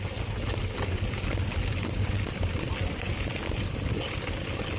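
Bicycle riding noise: a steady low rumble of wind on the microphone and tyres, with scattered irregular clicks and rattles.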